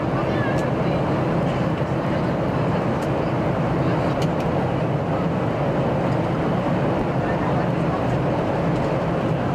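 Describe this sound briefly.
Steady jet airliner cabin noise: a constant low drone of engines and airflow that holds an even level throughout, heard during the descent.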